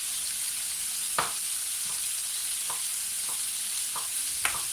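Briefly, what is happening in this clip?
Diced carrots, leeks and other root vegetables sizzling in hot fat in a heavy roasting pan. It is a steady frying hiss, broken by irregular sharp pops and crackles.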